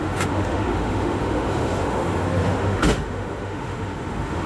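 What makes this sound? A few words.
car door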